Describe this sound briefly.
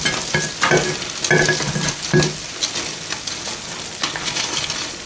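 Hot oil sizzling steadily in an electric deep fryer, with irregular clicks, taps and scrapes of a metal spatula working fried pieces out of a perforated metal fryer basket onto a plate.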